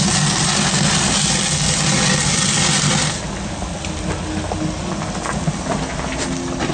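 Beef steaks searing on the grate of a Monolith kamado charcoal grill: a loud, steady sizzle of fat dripping into the flames. It cuts off suddenly about three seconds in, leaving only faint clicks.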